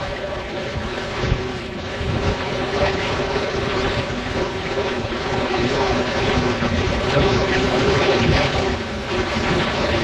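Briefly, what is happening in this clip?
DJI Matrice 30T quadcopter's motors and propellers spin up suddenly.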